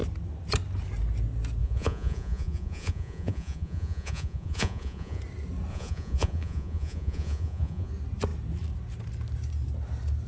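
A broad flat hoof-trimming blade paring and scraping a donkey's hoof sole, giving sharp cutting clicks every second or two, loudest about a half and four and a half seconds in, over a steady low rumble.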